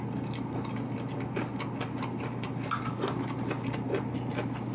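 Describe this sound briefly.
A person chewing a mouthful of gimbap with the mouth closed.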